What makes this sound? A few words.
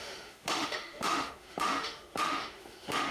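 hammer on anvil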